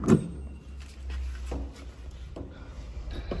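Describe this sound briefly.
Two light plastic clicks as an EV charging connector is unlatched and pulled from a Tesla Model 3's charge port.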